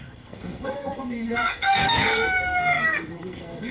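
A rooster crowing once: one call about two seconds long, starting about a second in, its pitch falling away at the end.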